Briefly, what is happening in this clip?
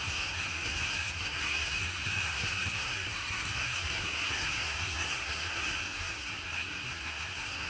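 Motorcycle cruising at highway speed: a steady rush of wind on the microphone over the low drone of the engine.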